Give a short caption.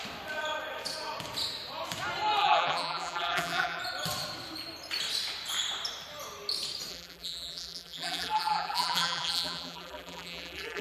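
A basketball dribbled on a hardwood gym floor.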